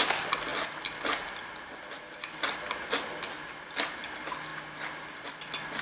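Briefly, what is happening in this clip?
Close-up chewing of a mouthful of roasted cauliflower.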